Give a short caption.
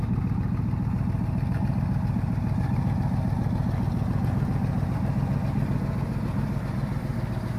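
1970 Ford F-250 pickup's engine idling steadily.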